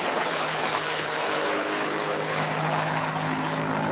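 Speedboat engine running at high revs, holding a steady pitch, under a dense rush of water spray.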